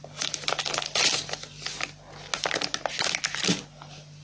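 Plastic pouch crinkling and crackling as hands pull it open, in quick irregular crackles, with a louder burst about a second in and another near the end.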